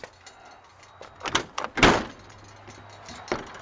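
Semi truck cab door being worked by hand: the latch and handle clunk and click several times, with the heaviest clunk about two seconds in.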